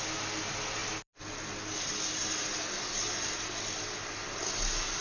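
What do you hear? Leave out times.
Jalebi batter sizzling as it fries in hot oil in a kadai.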